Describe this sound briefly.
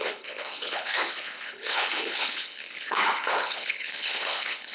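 Cardboard box flaps being pulled open and a clear plastic bag crinkling as a small part is unwrapped.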